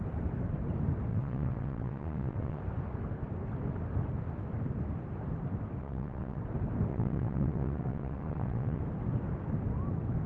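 Wind on the microphone, a steady gusty rumble, over small waves lapping on a sandy shore. Two faint short chirps near the end.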